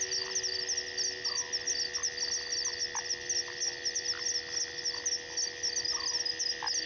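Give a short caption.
Night chorus of frogs and insects: a dense, fast, high-pitched trilling over a steady high whine.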